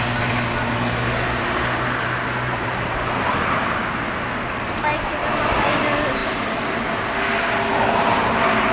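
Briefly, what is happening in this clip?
Road traffic on a city street: cars driving past in a steady hum, swelling a few times as vehicles go by.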